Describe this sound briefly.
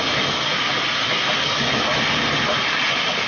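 Large belt-driven sawmill band saw cutting lengthwise through a mango log: a loud, steady hiss of the blade in the wood over the running machine, with a faint constant high whine.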